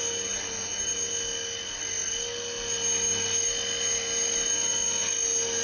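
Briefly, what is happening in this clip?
Gaui X3 electric radio-controlled helicopter spooling up.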